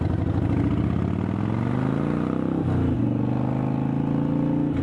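Harley-Davidson Sportster Seventy-Two's V-twin engine accelerating through the gears, picked up by a helmet-mounted microphone. The revs climb, drop sharply at an upshift about two and a half seconds in, drop again at a second upshift near the end, then hold steady.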